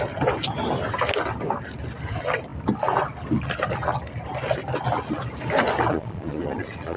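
Water lapping and sloshing between a small boat's hull and concrete pier pilings, in irregular splashes.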